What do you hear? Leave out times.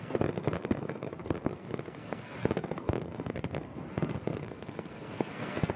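Fireworks finale: a continuous rapid barrage of bangs and crackling with no pauses, many shells and fountains going off at once.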